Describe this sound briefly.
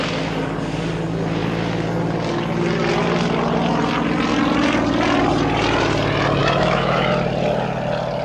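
Pitts Model 12 aerobatic biplane's nine-cylinder radial engine and propeller in flight through aerobatic maneuvers, the engine note rising and falling in pitch.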